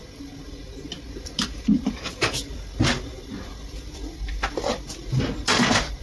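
Handling noises: a few scattered knocks and taps, the loudest about one and a half seconds in and again near the end.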